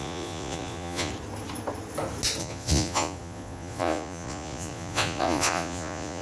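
Kitchen clatter of a metal pan and utensils on a gas stove: a handful of sharp knocks and clinks, the loudest about three seconds in.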